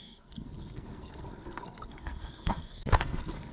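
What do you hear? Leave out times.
Scuba diver breathing through a regulator underwater.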